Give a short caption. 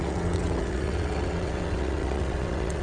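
Small portable gasoline generator being pull-started: two short bursts that don't catch.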